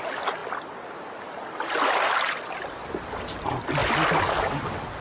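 Water sloshing and lapping against a small kayak's hull, with two rushing swells about two seconds apart.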